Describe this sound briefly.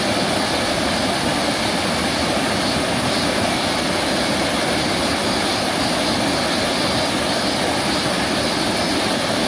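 Mountain stream rushing steadily over rocks in a small cascade, a continuous even rush of water.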